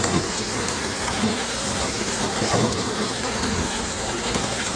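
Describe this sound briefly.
Steady hiss of water spray and splashing along a fishing boat's hull and deck, with a few scattered thuds of fish landing on the deck.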